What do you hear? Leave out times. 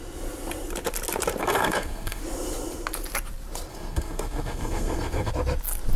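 Paper-craft handling: cardstock scraped and rubbed on a cutting mat while the tip of a liquid glue bottle scratches across the paper, with scattered small taps and clicks.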